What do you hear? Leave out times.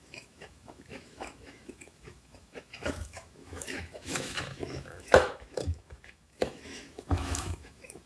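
Close-miked chewing and biting of baklava, its flaky phyllo pastry crunching and crackling in the mouth at an irregular pace. Louder crunches come now and then.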